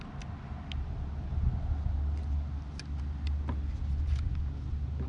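Several sharp snips of scissors cutting butyl tape and its protective paper, spread out over the few seconds, over a steady low rumble.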